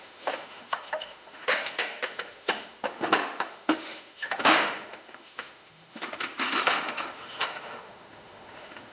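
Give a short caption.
A steel 330 Conibear body-grip trap being forced into a plastic bucket, metal clinking and rattling against the plastic as the bucket flexes and stretches to fit. The sounds are irregular scraping and knocking.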